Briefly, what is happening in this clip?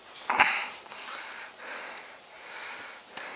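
Handling noise while a KP-250 body-grip beaver trap is being cocked by hand and boot in dry grass.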